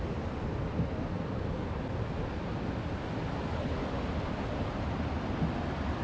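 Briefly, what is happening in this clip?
Creek water rushing steadily over rocks and small cascades.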